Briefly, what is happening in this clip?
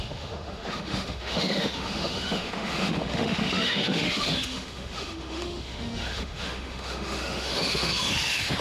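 Losi LMT Gravedigger RC monster truck's brushless electric motor whining up and down in about four bursts of acceleration, with its tyres churning loose dirt and gravel.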